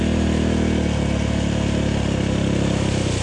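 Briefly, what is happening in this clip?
Kawasaki KFX450R quad's single-cylinder four-stroke engine running under throttle. Its pitch rises and falls again and again as the rider accelerates and eases off.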